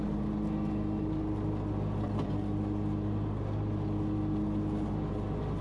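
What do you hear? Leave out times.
Riding lawn mower engine running steadily at high throttle as the mower drives across the lawn.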